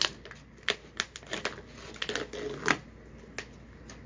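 Clear plastic snack bag of popcorn being pulled open by hand, crinkling in short sharp crackles for about three seconds.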